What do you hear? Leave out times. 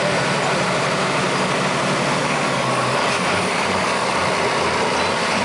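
Diesel engine of a Ford 8210 super stock pulling tractor idling after a pull.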